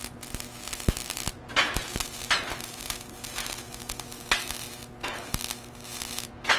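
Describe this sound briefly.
Electric arc welding on steel.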